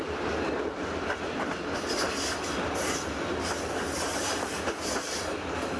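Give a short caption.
Passenger coach wheels running over the rails, heard through an open window: a steady loud rumble with rapid clicks over the rail joints.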